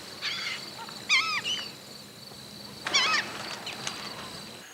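Laughing gulls calling: a short call, then a loud run of three or four quick rising-and-falling notes, and another loud burst about three seconds in.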